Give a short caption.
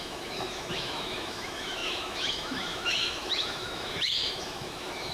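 Wild birds calling.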